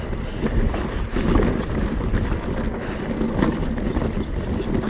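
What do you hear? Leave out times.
Wind buffeting the helmet camera's microphone over the steady noise of mountain bike tyres rolling on a rough dirt trail, with the bike's frame and parts rattling in scattered sharp clicks.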